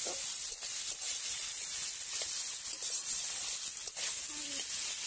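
Sliced onions, chillies and tomato sizzling with a steady hiss in hot mustard oil in a metal wok, while a steel spatula stirs them with light scrapes and clicks against the pan.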